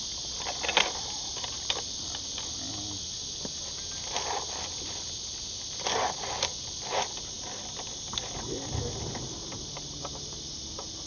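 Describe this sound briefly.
Steady high-pitched insect chorus from the surrounding woods, with scattered clicks of harness gear being handled.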